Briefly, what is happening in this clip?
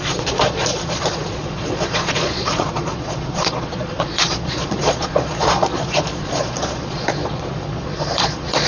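Nylon fabric and webbing of a camouflage plate carrier and pouch rustling and scraping as the pouch straps are worked through the vest's webbing by hand.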